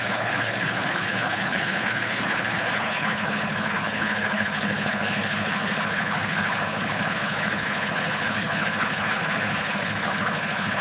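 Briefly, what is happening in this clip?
Truck-mounted forklift's engine running steadily near idle while its forks are raised on the mast, the engine note shifting a few times as the hydraulics work.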